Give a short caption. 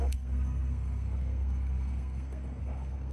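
Steady low rumble of road traffic on the highway bridge alongside.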